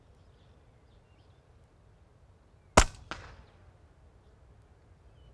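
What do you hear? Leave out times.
A shot from a silenced BRK Ghost .22 PCP air rifle.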